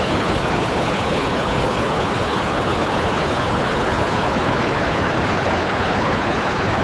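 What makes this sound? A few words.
river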